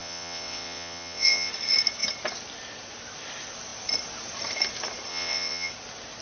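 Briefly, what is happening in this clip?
Scrap copper pieces clinking and rattling as they are dropped by hand into a crucible.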